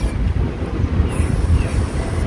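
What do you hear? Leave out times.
Aerosol spray-paint can hissing in repeated bursts of varying length, stopping and starting many times, over a steady low rumble of vehicle traffic.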